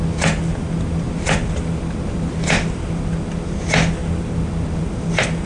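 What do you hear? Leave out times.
Chef's knife chopping on a plastic cutting board, first light scattered taps through cabbage leaves.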